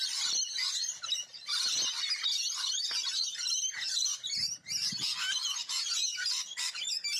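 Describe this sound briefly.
A flock of rainbow lorikeets screeching and chattering continuously while crowding a feeder, many shrill calls overlapping.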